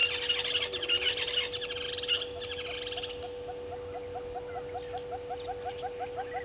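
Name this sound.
parrot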